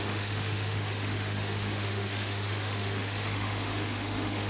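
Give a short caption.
Concrete tile vibrating table running steadily, a loud constant low hum with a harsh buzz over it, as it shakes plastic moulds of wet concrete to settle the mix.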